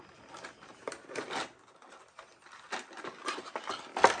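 Stiff clear plastic blister packaging being handled and pried open: irregular crinkling and clicking of the plastic, with one sharp, louder click about four seconds in.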